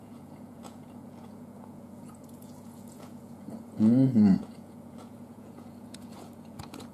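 A man chewing a crispy air-fried chicken wing, with faint scattered crunches, and a short hummed "mmm" with two peaks about three and a half seconds in.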